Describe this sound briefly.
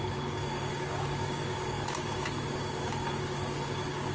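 Grundig GWN48430CX washing machine running a spin cycle with its back panel off: a steady motor and drum hum with a low, even pulsing.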